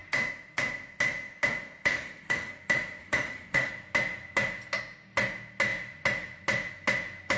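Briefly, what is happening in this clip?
A farrier's hammer strikes a steel horseshoe on the anvil horn to shape a side bone shoe.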